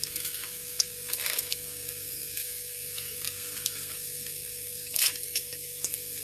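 Hot oil sizzling in a pan as urad dal, chana dal, cumin and mustard seeds fry in it for a tempering, with a steady hiss and scattered sharp pops and crackles, the loudest about four and a half seconds in.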